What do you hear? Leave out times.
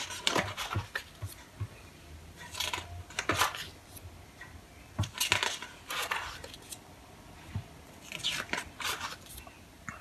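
Pages of a spiral-bound photobook being turned and handled by hand.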